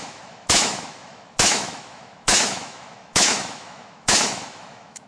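Taurus Model 66 .357 Magnum revolver firing steady single shots, six in all about 0.9 s apart, each crack trailing off into echo before the next. Two faint clicks follow near the end.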